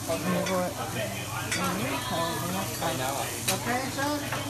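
Food sizzling on a teppanyaki steel griddle while a metal spatula scrapes and stirs it, with two sharp metal taps, about one and a half seconds in and near the end.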